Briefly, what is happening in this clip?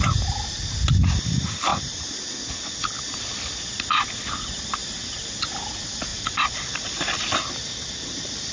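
Steady high-pitched insect chorus with frequent short, sharp mouth clicks and smacks from biting and sucking small ripe yellow mangoes.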